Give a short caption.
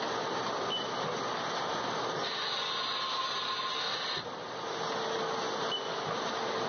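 2006 Haas Mini Mill CNC vertical mill running with its axes moving.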